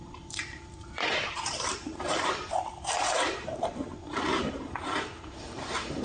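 Crunchy snack chips bitten with one sharp crunch about a second in, then chewed with a run of crisp, uneven crunches.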